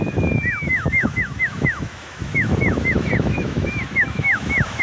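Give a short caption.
Sea water rushing and splashing at a sailboat's bow.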